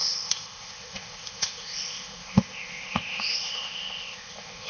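A bird repeating a short high chirp about every second and a half over a steady low hum, with a few sharp clicks, the loudest a little past halfway.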